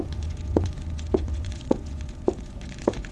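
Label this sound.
tapping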